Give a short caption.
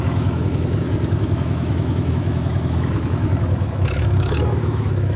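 Old tractor engine running steadily as it pulls a disc harrow free by a chain.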